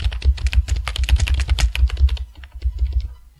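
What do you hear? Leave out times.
Typing on a computer keyboard.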